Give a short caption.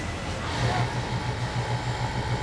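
Industrial interlock (coverstitch) sewing machine running at speed, stitching a T-shirt armhole.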